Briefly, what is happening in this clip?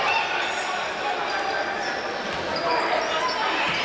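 A basketball game in a sports hall: the ball bouncing on the court, with players' and spectators' voices echoing around the hall.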